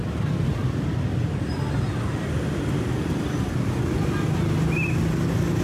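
A motor vehicle engine running with a steady low hum, a little louder near the end.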